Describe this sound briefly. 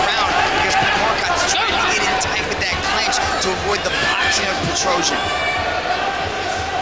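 Ringside sound of a kickboxing bout: shouting voices from the crowd and corners over a steady hubbub, with repeated sharp thuds of strikes landing.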